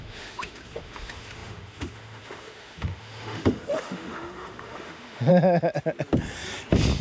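Canoe paddling on moving water: splashing with scattered sharp knocks. About five and a half seconds in, a loud pitched sound lasts just under a second.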